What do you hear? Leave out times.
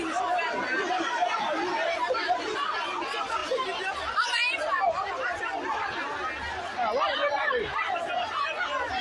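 Crowd chatter: many voices talking at once in a continuous, overlapping babble, with no single speaker standing out.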